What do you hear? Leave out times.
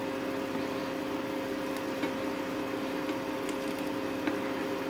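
Steady mechanical hum with a faint hiss, over which a plastic ladle stirring soup in a nonstick pan makes a few light knocks.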